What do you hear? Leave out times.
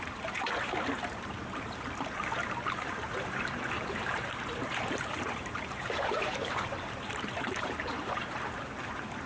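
Steady splashing and trickling of water, with many small irregular splashes.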